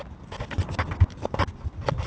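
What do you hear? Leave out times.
Chef's knife cutting carrot into julienne strips on a wooden cutting board.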